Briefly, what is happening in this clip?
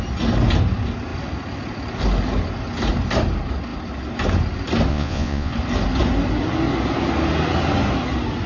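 Mack LR McNeilus garbage truck working its Curotto-Can arm.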